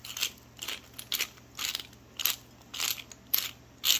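Pepper grinder cracking black peppercorns: a run of short gritty crunches, about two a second.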